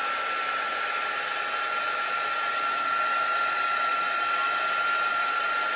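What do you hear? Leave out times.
Handheld craft heat tool running steadily, blowing hot air to dry wet watercolour paint, with a steady whine that creeps slowly higher in pitch.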